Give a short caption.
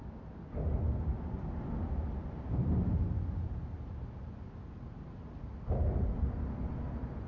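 Traffic crossing a busy concrete road bridge, heard from beneath the deck: a deep rumble that swells and fades as vehicles pass overhead.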